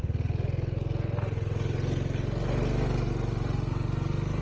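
Single-cylinder diesel engine of a Thai two-wheel farm tractor ('täk täk') running under way, an even thudding pulse of about eight beats a second that grows louder just after the start and then holds steady.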